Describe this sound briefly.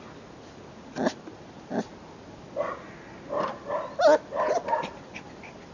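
Puppy yipping and whining in short, high cries that come in clusters.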